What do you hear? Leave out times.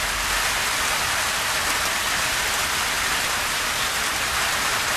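Heavy rain falling steadily on leafy foliage: an even, unbroken wash of drops with a low rumble underneath.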